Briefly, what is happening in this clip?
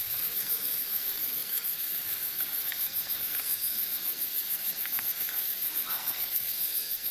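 Insects chirring without a break: a steady, high-pitched buzz with a fast even pulse.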